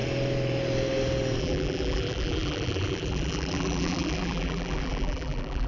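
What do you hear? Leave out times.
Turbocharged diesel pro stock pulling tractor engine running at full throttle under load as it drags a weight-transfer sled.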